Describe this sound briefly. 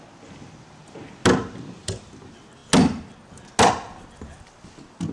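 Framing hammer driving nails by hand into a wooden 2x4 stud, about seven sharp blows at uneven intervals, a few of them lighter taps.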